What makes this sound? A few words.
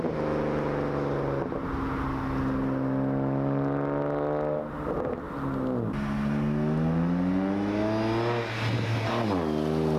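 car exhaust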